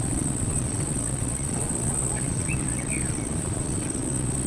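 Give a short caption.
Steady high-pitched insect drone.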